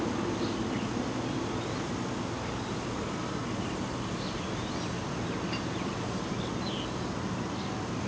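Diesel-electric locomotive hauling a container freight train away, its engine running as a steady drone that fades a little, with birds chirping now and then.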